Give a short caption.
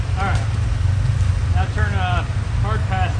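Jeep Rubicon's engine running at low revs with a steady low rumble as it crawls over rock ledges, with people's voices talking briefly over it.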